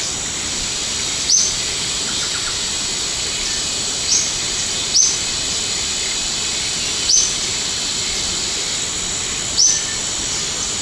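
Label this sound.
chirps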